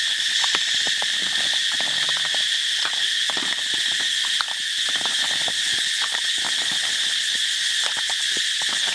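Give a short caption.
A steady, high-pitched insect chorus, with scattered faint clicks and ticks.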